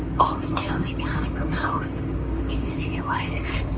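Soft, unintelligible whispering over a faint steady hum.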